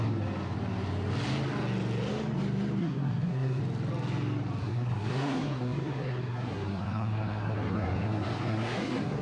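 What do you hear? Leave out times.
A big truck engine running hard and revving, its pitch rising and falling, with people talking over it.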